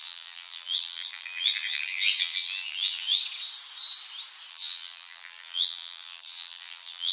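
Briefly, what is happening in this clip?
Songbirds singing.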